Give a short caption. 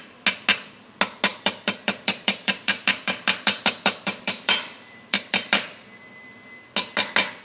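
Hammer striking a metal drift held on a ball bearing in an aluminium transmission case, driving the bearing in its bore.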